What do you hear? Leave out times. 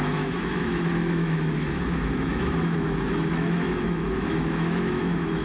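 Race car engine heard from inside the cockpit, running steadily with its pitch wavering a little.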